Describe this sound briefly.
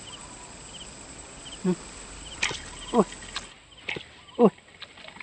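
Insects droning in a high, steady, pulsing buzz.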